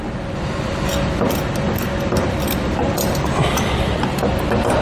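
Light metallic clicks and clinks, scattered and irregular, of a washer and lock nut being handled and threaded by hand onto an M8 bolt on a steel ladder-rack clamp bracket. A couple of sharper clicks come near the end.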